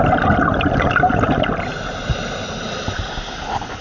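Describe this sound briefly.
Scuba divers breathing through regulators, heard underwater through a camera housing: swells of exhaled bubbles gurgling.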